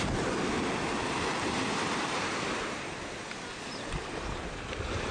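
Sea surf washing at the shore, a steady rushing that eases off about halfway through, with wind on the microphone. A short knock near the end.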